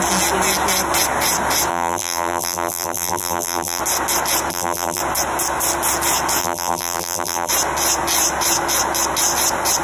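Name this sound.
nail drill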